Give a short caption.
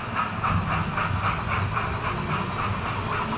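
Model railway locomotives running on the layout: a steady low motor hum with the running noise of wheels on track.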